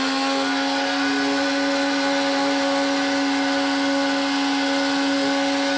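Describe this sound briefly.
Small wet/dry shop vac running steadily, sucking leftover water and mineral scale out of an ice machine's bin after an acid wash.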